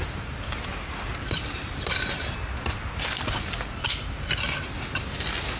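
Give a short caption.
A hand tool chopping into hard, dry soil: about seven sharp, irregular strikes, the first the loudest.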